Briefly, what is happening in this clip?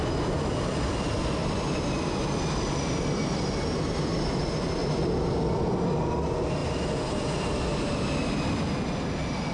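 F/A-18 jet engines running: a loud, steady rush of engine noise.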